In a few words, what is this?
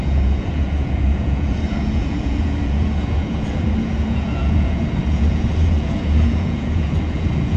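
freight train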